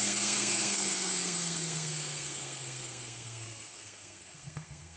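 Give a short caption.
Electric centrifugal juicer running steadily with a motor hum and a high whine while celery is pressed down its feed chute.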